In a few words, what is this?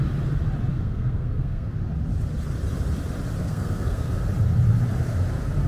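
sea waves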